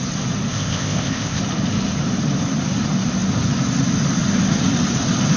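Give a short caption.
Miniature railway train, a locomotive hauling passenger-laden ride-on carriages, running past on the track.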